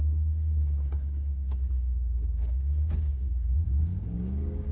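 Heavy, steady low rumble inside the cabin of an off-road vehicle driving over rough ground, with an engine pitch that rises and falls briefly near the end.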